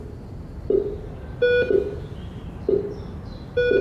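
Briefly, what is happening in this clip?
Hospital bedside patient monitor beeping.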